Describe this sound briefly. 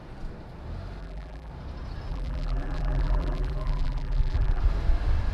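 Jeepney engine and road noise as the jeepney picks up speed.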